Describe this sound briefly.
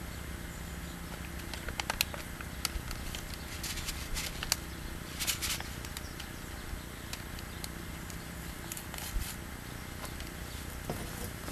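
Hands handling a seed packet and a small plant pot while sowing radish seed: short bursts of paper rustling and scattered light clicks, over a steady low background noise.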